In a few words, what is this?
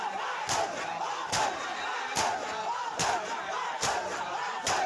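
chest-beating crowd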